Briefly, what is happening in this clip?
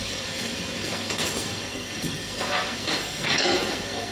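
Hand press doming a titanium pendant into a polyurethane rubber pad: a handful of sharp clicks and knocks of the steel punch and press parts.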